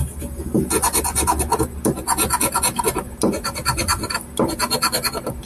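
A scratch-off lottery ticket being scratched: a quick run of rasping strokes with brief pauses between spells.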